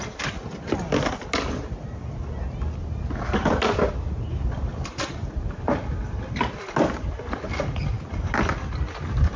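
Skateboard clacks on concrete: scattered sharp knocks of the deck and wheels hitting the ground, the loudest about six and a half seconds in.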